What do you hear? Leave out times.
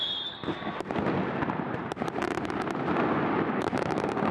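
Large fireworks display: shells bursting in a rapid, continuous string of bangs and crackle.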